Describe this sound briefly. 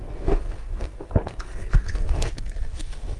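Close-miked chewing of a mouthful of shaved ice coated in matcha powder: dense, irregular crunching and crackling.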